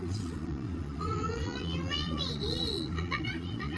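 Steady low rumble inside the ride submarine's cabin, with high-pitched children's voices chattering over it in no clear words.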